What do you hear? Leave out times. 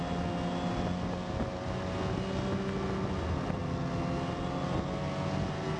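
Snowmobile engine running as it rides across the snow, its pitch rising and falling with the throttle.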